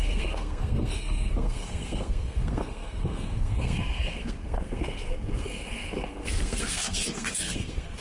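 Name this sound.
footsteps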